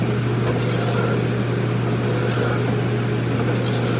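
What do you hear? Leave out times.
Knife blade being stroked back and forth on a multi-stone oil sharpening stone.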